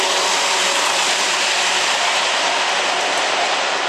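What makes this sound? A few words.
crossing bell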